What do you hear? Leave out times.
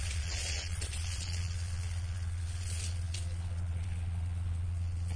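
Diesel tractor engine labouring steadily as it hauls a heavily loaded sugarcane trolley: a low, pulsing drone.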